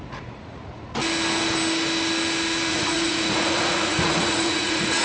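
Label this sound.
power tool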